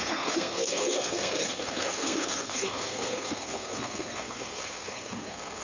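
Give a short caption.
Prewar standard gauge toy electric locomotive and passenger cars running on three-rail tinplate track.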